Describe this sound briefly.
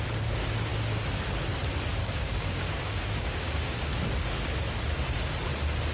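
Fountain water falling steadily down a tiled stepped cascade, with an uneven low rumble underneath.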